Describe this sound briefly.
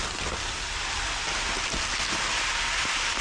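Water being poured out of plastic bags of shrimp larvae into a plastic tank.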